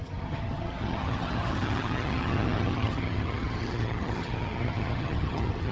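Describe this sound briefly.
Small single-cylinder motorcycle engine idling steadily, with street noise and hiss around it.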